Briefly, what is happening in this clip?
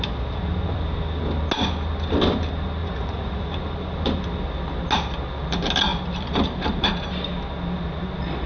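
Metal parts of a 4F27E automatic transaxle knocking and clinking as it is taken apart by hand, with a pick and with a clutch drum and clutch plates pulled from the case.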